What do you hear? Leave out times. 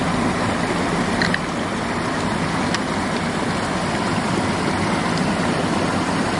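Steady rushing of flowing river water, with a few faint clicks.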